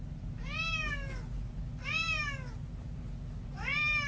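A cat meowing three times, drawn-out calls that each rise and then fall in pitch, about a second apart.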